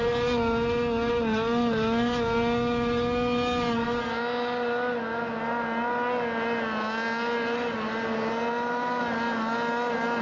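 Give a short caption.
Snowmobile engine held at high revs while skimming across open water, its pitch wavering slightly up and down.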